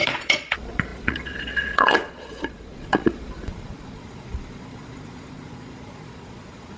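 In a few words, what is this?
kitchenware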